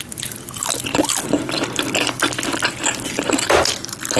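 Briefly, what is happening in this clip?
Close-miked eating of crispy breaded fried chicken with thick cheese sauce: crisp crunching bites and chewing, with wet, sticky sounds as pieces are dipped in the sauce.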